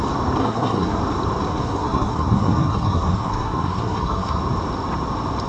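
Steady low rumble and hiss of outdoor background noise on a garden camera's microphone, swelling briefly about two and a half seconds in.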